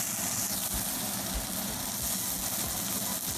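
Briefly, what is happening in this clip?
Thick A5 Wagyu strip steak searing in a hot cast-iron skillet. A steady sizzle with small pops starts as the meat goes into the pan, as its fat renders onto the iron.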